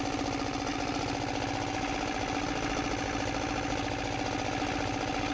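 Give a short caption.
Comet 5 hp single-cylinder diesel engine running steadily with a rapid, even knocking beat. Its fuel-injection pump timing has just been reset with four extra shims.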